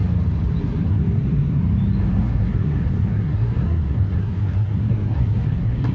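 Large truck's engine running low and steady as the truck creeps slowly along.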